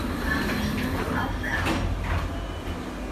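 A 2010 Thyssenkrupp machine-room-less traction lift heard from inside its car: a steady low hum with some faint scraping, and a sharp click near the end.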